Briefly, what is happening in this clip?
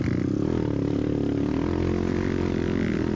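Off-road trail motorcycle engine running under way, its revs rising and falling over and over as the throttle is worked.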